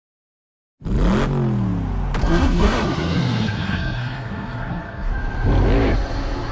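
Race car engines starting suddenly about half a second in, as cars speed past one after another, the engine pitch swooping up and down with each pass, three times, over a steady roar of a stadium crowd.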